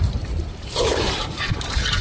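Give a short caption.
Hands splashing lightly in shallow muddy water, with faint voices in the background.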